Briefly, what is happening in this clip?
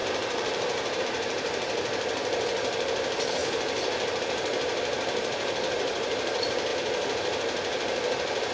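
Cine film projector running, a steady, even mechanical clatter that never rises or falls.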